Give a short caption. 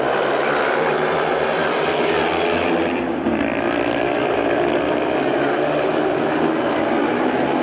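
A pack of four speedway bikes racing, their 500cc single-cylinder methanol engines at full throttle.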